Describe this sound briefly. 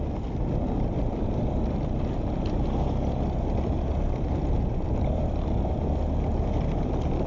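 ATV engine running steadily as the four-wheeler is ridden over a rough dirt trail, its pitch rising and falling a little with the throttle.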